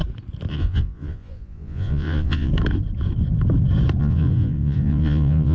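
Handling noise on a bike-mounted camera: clicks and scrapes as a hand works at it. From about one and a half seconds in, a steady low rumble of wind on the microphone and tyres rolling on a dirt path as the bicycle gets moving.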